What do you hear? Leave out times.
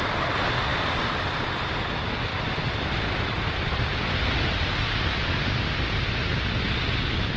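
Falcon 9 first stage's nine Merlin 1D engines firing during ascent: a steady rushing rumble that slowly grows fainter.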